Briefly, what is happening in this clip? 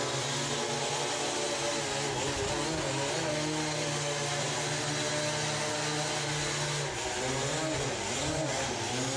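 ProMark VR quadcopter drone's motors and propellers running with a loud buzz, the pitch wavering up and down as the control sticks are worked.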